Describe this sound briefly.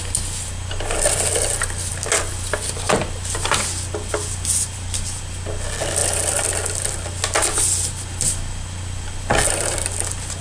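Handheld tape runner laying adhesive onto cardstock in repeated short scratchy strokes with clicks, mixed with the rustle and tap of cardstock being handled.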